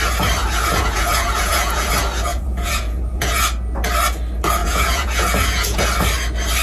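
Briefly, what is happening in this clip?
A utensil scraping around the bottom of a pot as Alfredo sauce with melted Parmesan is stirred, a continuous rasping broken by a few brief pauses. The sauce is kept moving off the heat so it doesn't burn.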